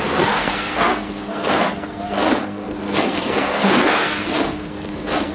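Small sea waves washing onto a stony shore, the hiss swelling and falling back about once a second, over a faint steady low hum.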